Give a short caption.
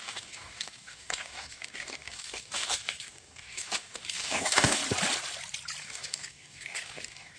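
Shallow creek water trickling over rocks while dogs wade and splash through it.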